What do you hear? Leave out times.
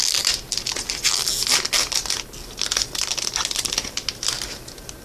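Foil wrapper of a Magic.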